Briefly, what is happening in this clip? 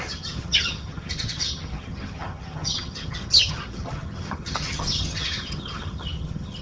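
Small birds chirping.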